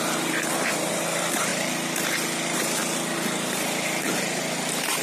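A small engine running steadily at a constant pitch, with a few sharp clicks over it.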